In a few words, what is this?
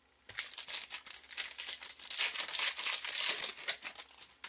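card pack wrapper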